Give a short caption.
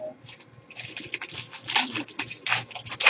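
Foil wrapper of a 2013-14 Panini Select basketball card pack crinkling as it is torn open, with the cards rustling as they are handled.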